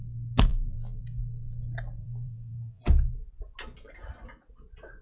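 Sharp clicks and knocks of rigid plastic top-loader card holders being stacked and tapped square on a table, a handful of separate taps with the loudest about half a second and three seconds in. A low steady hum underneath cuts off about three seconds in.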